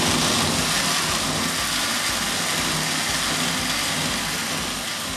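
Electric mixer grinder motor running steadily as it blends a thick, chilled mango ice cream mixture in its steel jar. It tapers off and stops near the end.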